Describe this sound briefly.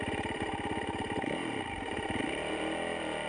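Yamaha YZ450F dirt bike's four-stroke single-cylinder engine running hard, heard from a mount on the bike.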